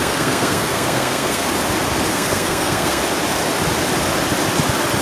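Shallow rocky river flowing steadily over stones: an even rushing hiss of running water.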